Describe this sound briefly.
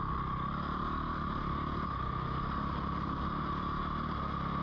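Dirt bike engine running and revving as the bike is ridden along a trail, with a steady high whine over it.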